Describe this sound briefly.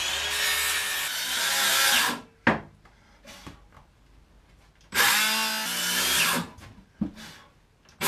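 Circular saw with its blade set shallow cutting a curve in marine-grade plywood in short runs.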